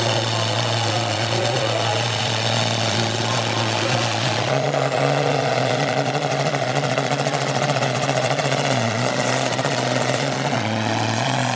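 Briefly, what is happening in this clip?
International Harvester Turbo diesel tractor running at full throttle while pulling a weight-transfer sled, the engine note loud and steady.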